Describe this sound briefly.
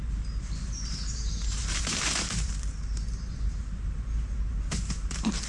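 Dry leaves rustling.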